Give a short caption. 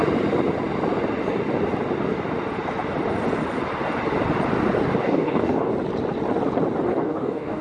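Empty coal train wagons rolling along the rails, a steady noise of wheels on track that continues without a break.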